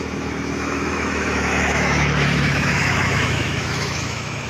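A motor vehicle passing close by: its engine and tyre noise grow louder to a peak about two to three seconds in, then fade away.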